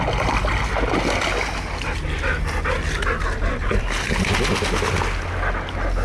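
A golden retriever splashing out of the river shallows with a stick in its mouth and pushing through the wet bankside grass, water dripping and rustling.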